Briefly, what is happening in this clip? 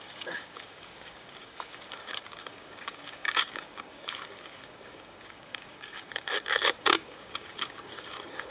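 Clear adhesive tape pulled off its roll in several short rips.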